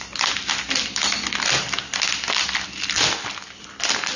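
A small clear plastic bag crinkling as fingers handle it, in short, irregular crackles.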